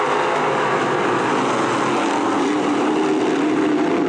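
A pack of sportsman dirt modified race cars with 602 crate V8 engines racing at speed. Several engine notes overlap, and one grows louder in the second half.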